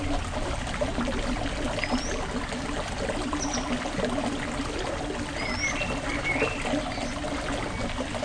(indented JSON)
{
  "title": "Veuvey-sur-Ouche, France - Veuvey mill",
  "date": "2017-06-15 12:44:00",
  "description": "In the Veuvey mill, water is flowing quietly. It's a sunny and pleasant day near this small river.",
  "latitude": "47.19",
  "longitude": "4.71",
  "altitude": "318",
  "timezone": "Europe/Paris"
}